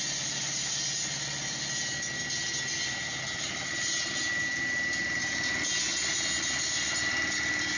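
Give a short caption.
Walk-behind concrete cutting saw running at full speed with its blade cutting into a concrete floor: a loud, steady engine drone under a high hissing grind and a steady high whine from the blade.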